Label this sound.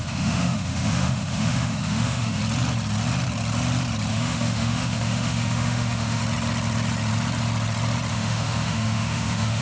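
truck engine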